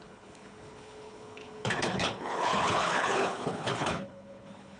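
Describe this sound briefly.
A metal baking tray loaded with glass jars is slid onto an oven rack.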